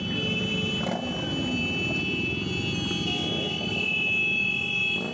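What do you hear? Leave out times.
A procession of motorcycles and scooters riding past one after another, their engines running at low speed, with a steady high-pitched tone held over the engine noise.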